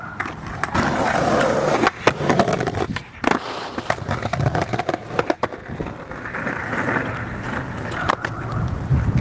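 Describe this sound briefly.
Skateboards rolling on wet pavement, the wheels running with a steady gritty noise, broken by repeated sharp clacks of boards popping and landing during flatground tricks.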